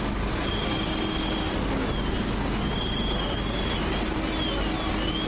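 A steady, loud engine drone, with a thin high whine that comes and goes and wavers slightly in pitch.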